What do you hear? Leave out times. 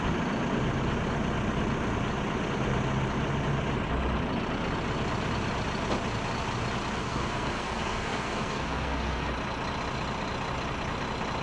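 Renault Kerax 380 DXi tipper truck's diesel engine running as it drives the hydraulics of the Palfinger PK16001-K knuckle-boom crane while the boom is folded in. The sound changes several times as the crane's sections are worked.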